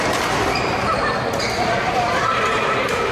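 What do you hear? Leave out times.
Badminton rackets striking a shuttlecock in a doubles rally: a string of sharp clicks at irregular intervals, among players' voices and calls, echoing in a large sports hall.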